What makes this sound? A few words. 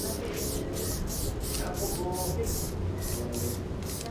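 spray can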